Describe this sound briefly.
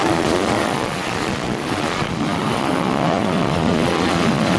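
F-35B Lightning II's F135 jet engine and lift fan at takeoff power during a short takeoff, a loud, steady rush of jet noise.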